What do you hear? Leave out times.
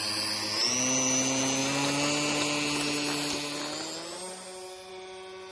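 The engine of a radio-controlled scale Mitsubishi J2M3 Raiden model is opened up for a take-off run.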